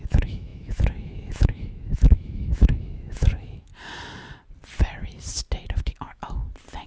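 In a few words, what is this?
gloves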